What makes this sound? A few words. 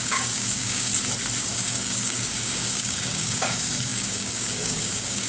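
frying food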